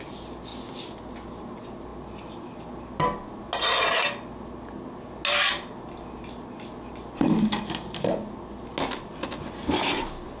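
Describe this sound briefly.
A utensil scraping cake batter out of a metal cake pan, clinking against the pan and a glass mixing bowl in separate clusters of sharp clinks and short scrapes.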